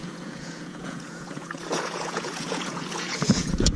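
Water splashing and lapping against the side of a bass boat as a hooked bass is fought to the boat, over a steady low hum. Near the end, rumbling handling noise and a few sharp knocks come in as the angler leans over the gunwale to grab the fish.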